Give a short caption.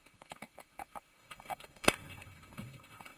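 Underwater sound heard through a diving action camera: scattered sharp clicks and knocks over a low water rumble.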